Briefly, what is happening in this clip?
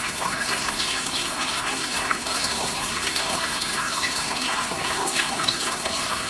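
Water in an overflow aquarium running and trickling steadily, a constant splashing with many small droplet sounds, over a faint steady low hum.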